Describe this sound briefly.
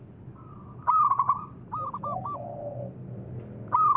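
Zebra doves (perkutut) cooing.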